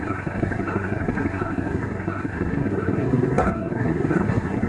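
Vehicle engine running steadily, heard from inside the cab, with one sharp knock about three and a half seconds in.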